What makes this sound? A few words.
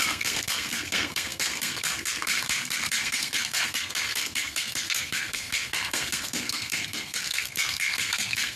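stick beating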